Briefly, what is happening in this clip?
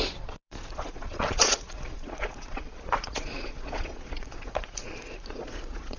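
Close-miked eating sounds of braised pork and noodles: wet chewing, mouth smacks and slurping, in many short clicky strokes.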